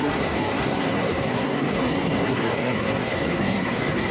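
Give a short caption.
Steady background din with no distinct single event, like traffic or a fan running at a street-food stall.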